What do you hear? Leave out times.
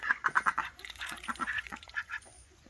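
Small flock of domestic ducks, Indian Runners among them, quacking in quick chattering runs of calls that come and go.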